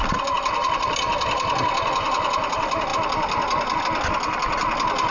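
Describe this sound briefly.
A small fishing boat's engine running steadily, with a few sharp knocks over it.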